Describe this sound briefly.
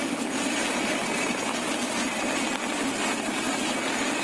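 Mil Mi-2 helicopter's twin turboshaft engines and main rotor running steadily as it lifts off and hovers.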